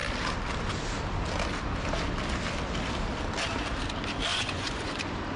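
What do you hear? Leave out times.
River water running steadily, with a few short knocks and scrapes.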